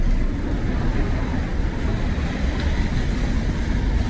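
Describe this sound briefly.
City intersection traffic: cars passing on wet pavement, a steady rumble of engines with tyre hiss.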